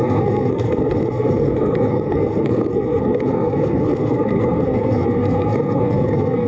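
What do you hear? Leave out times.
Steady rush of wind over the microphone of a moving cyclist's camera, with road noise from riding a bicycle on pavement.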